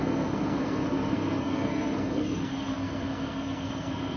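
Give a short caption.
Grundig front-loading washing machine in its spin cycle with a load of towels.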